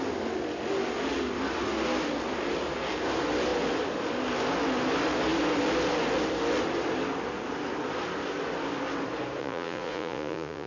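Several dirt super late model race cars running laps at speed, their V8 engines blending into a wavering drone whose pitch rises and falls as the cars go around the track.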